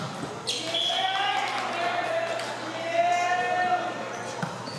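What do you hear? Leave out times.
Echoing gymnasium noise: voices calling out across the hall and scattered sharp thuds of volleyballs bouncing and being hit on the hardwood courts.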